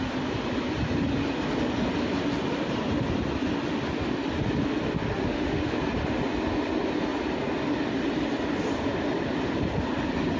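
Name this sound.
freight train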